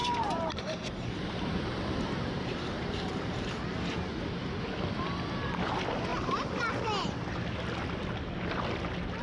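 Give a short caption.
Water sloshing around wading feet in shallow water, with steady wind noise on the microphone and a few short, high, chirp-like tones.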